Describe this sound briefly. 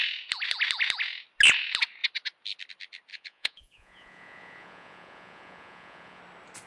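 Sulphur-crested cockatoos screeching.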